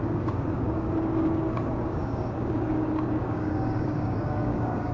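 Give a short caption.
Light-rail car heard from inside while moving: a steady low rumble and hum, with a motor whine that slowly falls in pitch as the train slows into a station.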